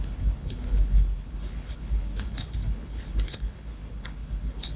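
Knitting on wooden double-pointed needles: irregular light clicks of the needle tips tapping against each other as stitches are worked, over soft handling noise of the yarn and hands.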